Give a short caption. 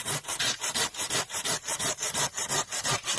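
Wood being chopped with sharp, separate blows that come faster and louder.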